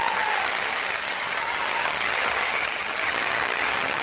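A large audience applauding steadily, a dense, even sound with a few faint calls over it.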